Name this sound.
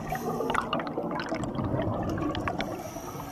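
scuba bubbles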